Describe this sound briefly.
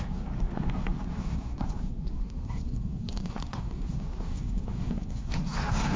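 Gym chalk chunks crushed and crumbled between the fingers: soft powdery crunching and rustling, with scattered crackles and a couple of sharper snaps as chunks break apart.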